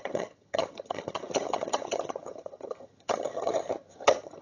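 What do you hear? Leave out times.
A plastic toy car is pushed back and forth across a hard floor by hand, its plastic wheels making a rough, uneven rolling noise with many small clicks.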